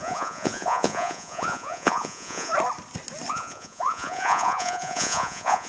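A team of Alaskan huskies hitched to a dog sled, barking and yipping excitedly: rapid, overlapping short yelps with one longer whine about five seconds in. This is the eager pre-start clamour of sled dogs held on a stay and wanting to run.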